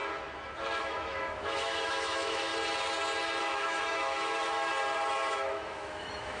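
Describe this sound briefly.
Diesel freight locomotive air horns sounding several long blasts, a chord of steady tones.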